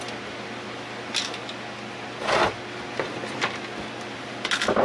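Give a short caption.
Irregular clicks, taps and knocks of a plastic DSL modem case being worked open with a screwdriver and handled on a wooden bench, over a faint steady hum.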